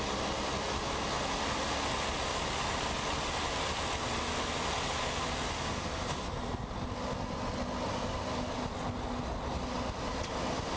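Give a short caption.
Volvo FMX 460 truck's 13-litre straight-six diesel running loud through a broken, straight-through exhaust pipe while driving.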